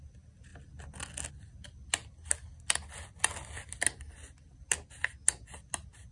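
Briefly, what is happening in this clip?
Paper stickers and scissors handled on a tabletop: irregular crisp clicks and taps, with short stretches of paper rustling, over a faint low hum.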